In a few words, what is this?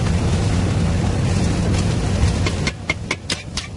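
wok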